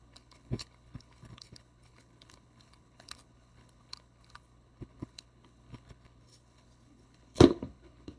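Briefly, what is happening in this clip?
Small metallic clicks and ticks of a Torx bit driver turning the screws of a knife's pocket clip, with the metal clip and knife being handled.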